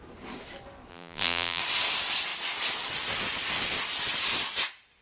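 Compressed-air blow gun blowing filing debris out of a posi differential carrier: a loud, steady hiss of air that starts suddenly about a second in and dies away just before the end.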